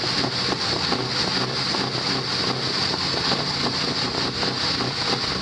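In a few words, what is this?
truck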